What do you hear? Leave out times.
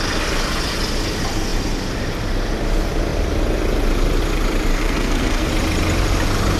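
Street traffic: a steady low engine rumble from motor vehicles.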